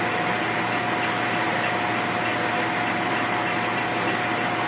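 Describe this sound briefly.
Roller-bed sludge dewatering machine running: a steady mechanical hum with a constant mid-pitched whine as it presses sludge into cake.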